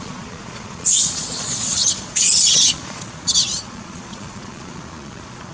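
Juvenile long-tailed macaque screaming: three shrill, high-pitched screams in quick succession starting about half a second in, the last one short.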